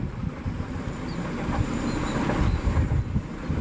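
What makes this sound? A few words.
train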